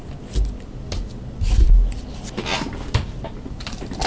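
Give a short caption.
Soft rustling, sliding and clicking of trading cards being handled and flipped through.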